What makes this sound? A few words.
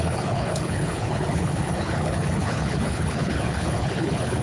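noise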